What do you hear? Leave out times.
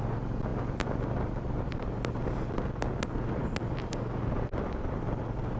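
Honda Rebel 1100's parallel-twin engine running steadily at cruising speed with wind rush on the microphone.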